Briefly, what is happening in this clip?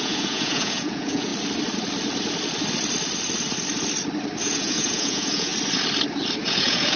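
Wood spinning on a lathe being worked with a hand-held tool.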